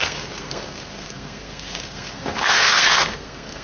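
A click at the start, then a short dry rustle of flower stems being handled, about two and a half seconds in and lasting under a second.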